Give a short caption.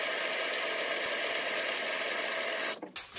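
Cleaning sounds in a string of short takes: a sponge scrubbing and rubbing on ceramic floor tiles in long strokes, broken by pauses and a few knocks.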